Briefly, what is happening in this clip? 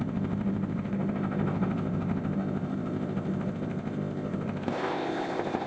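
Steady engine-and-rotor hum of a rotorcraft in flight.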